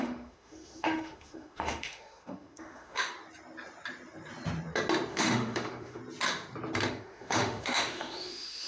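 A ladle stirring and knocking against a metal pressure cooker, then the cooker's metal lid being set on and fitted, giving a series of sharp clanks and knocks.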